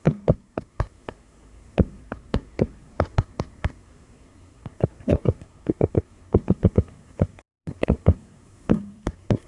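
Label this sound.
tapping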